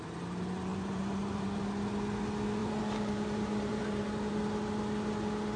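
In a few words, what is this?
machine hum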